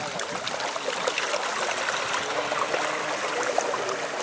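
Water trickling and splashing as a radio-controlled model ship churns through choppy lake water close to a wooden jetty. It is a steady wash of small splashes with no wind rumble.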